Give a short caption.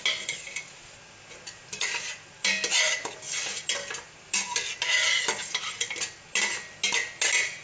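Metal spoon scraping and clinking against a steel cooking pot as beef and yogurt are stirred together.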